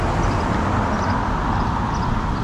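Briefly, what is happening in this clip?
Street traffic: vehicles passing one after another, each swelling and fading over a steady low rumble.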